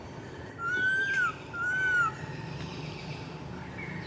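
Young monkey crying: two high, whistle-like calls about a second in, each rising and then falling in pitch and lasting under a second, with a short gap between them.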